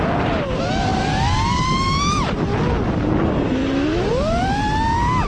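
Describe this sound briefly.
FPV freestyle quadcopter's brushless motors and propellers whining, the pitch swooping up and down with the throttle; several steep climbs that cut off sharply.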